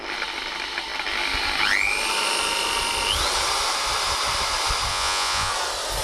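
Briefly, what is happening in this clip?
Electric drill with a thin bit pre-drilling pilot holes for hinge screws in wood.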